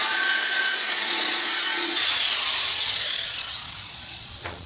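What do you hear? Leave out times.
Angle grinder with a thin cut-off disc cutting the tongue slots into the steel shell of a propane-tank tongue drum.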